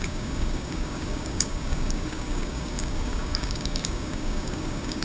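Scattered light clicks and taps of plastic toy parts and their packaging being handled, over a steady low hum.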